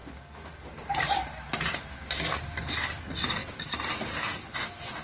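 A spatula stirring and scraping around a metal pot of boiling muscovado sugar syrup as it cooks down toward caramel, in irregular strokes that begin about half a second in.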